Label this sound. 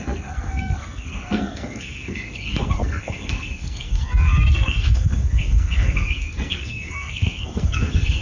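chicken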